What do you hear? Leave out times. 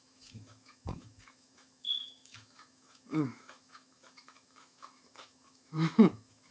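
A person chewing a mouthful of fast food with the mouth closed: soft crunches and small wet mouth clicks.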